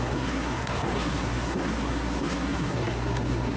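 Steady low mains hum of a small submersible pump in a water bucket, circulating cooling water through the CO2 laser tube's water jacket, with a few faint ticks.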